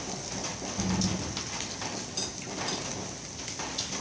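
Pork ribs sizzling on a wire grill over a charcoal fire, a steady hiss with scattered small pops and crackles.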